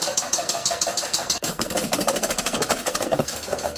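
Balloon whisk beating egg whites and caster sugar in a stainless steel bowl by hand, the wires clattering against the metal in a fast, even rhythm. The whites are being beaten towards stiff peaks for a meringue.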